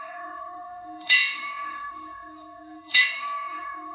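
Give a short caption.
A small hanging bell rung with its pull rope.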